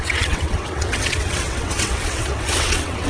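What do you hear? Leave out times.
Wind buffeting the microphone with a steady low rumble, and rustling as someone walks past close by through tall grass.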